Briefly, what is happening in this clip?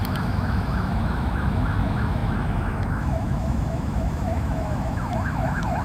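Emergency vehicle siren, first a steady warbling tone.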